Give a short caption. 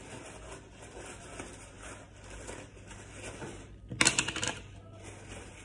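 Paper towel rubbing and rustling as small plastic containers are wiped down with alcohol, with a few short, sharp handling sounds.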